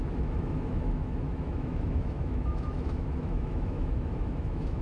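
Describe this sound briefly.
Steady engine and tyre noise of a 1-ton truck cruising at highway speed, heard from inside the cab.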